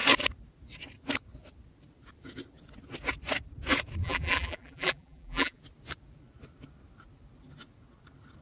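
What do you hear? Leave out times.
Lego Technic plastic parts (beams, pins and gears) clicking and knocking as hands handle them and press them together or pull them apart. The sharp clicks come irregularly.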